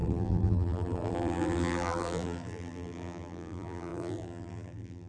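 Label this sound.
race car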